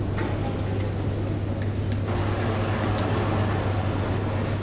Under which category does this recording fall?
Soundscapes > Urban